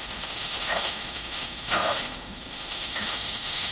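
Shredded pulled pork sizzling in hot olive oil in a cast-iron skillet while a spatula stirs and scrapes it around the pan. The sizzle dips briefly a little past halfway.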